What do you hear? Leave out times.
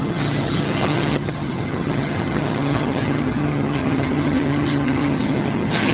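A steady mechanical hum made of several low, even tones, running over constant background noise.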